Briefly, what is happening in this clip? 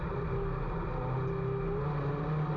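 IMCA Sport Mod race car's V8 engine at racing speed on a dirt oval.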